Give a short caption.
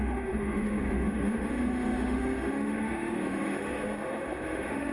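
Race truck engine heard from inside the cab at racing speed, its revs repeatedly climbing and falling, over a constant low rumble.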